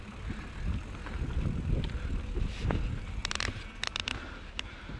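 Mountain bike rolling along a dirt trail: low rumble of wind on the microphone and tyres on the ground, with a quick cluster of sharp clicks and rattles from the bike a little after halfway.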